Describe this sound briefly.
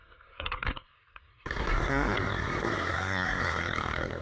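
Dirt bike engine revving hard and unevenly on a steep trail climb.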